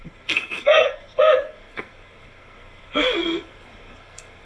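Short wordless vocal sounds from a person: three quick bursts about half a second apart, then a longer one a little past three seconds in.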